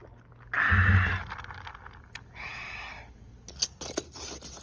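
Metal tongs clinking and scraping against pressed charcoal briquettes and a wire grill grate, many sharp clinks in quick succession in the second half. Before them comes a loud breathy rush about half a second in and a softer one around two and a half seconds in.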